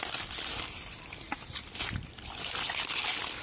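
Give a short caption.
Hands pushing through water hyacinth leaves and wet mud.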